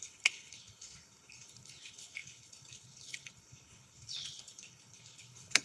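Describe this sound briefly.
Scattered sharp metallic clicks and taps as bolts and a hand tool are handled while the intercooler is bolted down on top of the engine. A bird chirps several times in the background, each a short falling note.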